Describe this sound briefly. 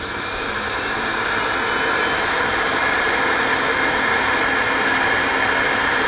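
Hot air rework station blowing a steady hiss of hot air onto a small electrolytic capacitor to melt its solder for removal.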